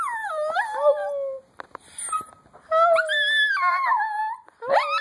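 Small long-haired dog howling: three long, wavering howls whose pitch slides up and down, with short breaks between them.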